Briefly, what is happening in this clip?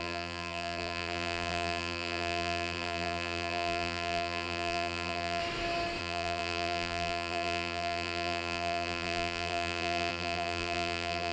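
A model aircraft's motor and propeller heard from the onboard camera: a steady high whine, holding one pitch with a slight, regular pulsing, over the rush of air past the airframe.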